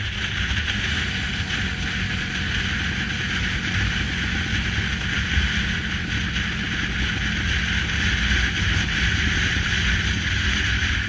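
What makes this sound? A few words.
motorcycle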